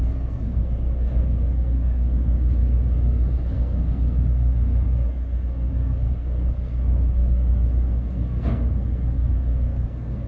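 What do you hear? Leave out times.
Steady low hum of a ship's engine machinery running at constant pitch, with a few faint clicks over it.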